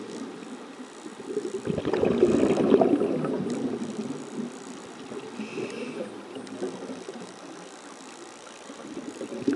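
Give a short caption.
Scuba regulator exhaust bubbles heard underwater.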